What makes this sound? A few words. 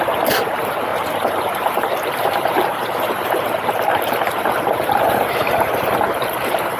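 river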